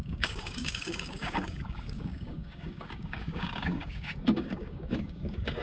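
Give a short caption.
Steady low rumble of wind and sea on an open boat.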